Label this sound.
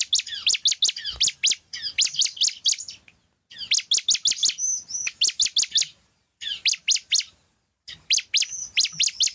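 prinia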